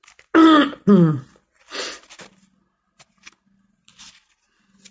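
A woman clears her throat: two short, loud voiced sounds about half a second in, the second falling in pitch, followed by a few soft, faint noises.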